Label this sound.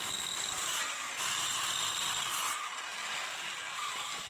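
circular saw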